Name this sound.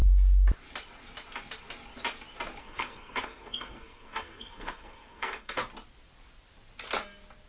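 gramophone crank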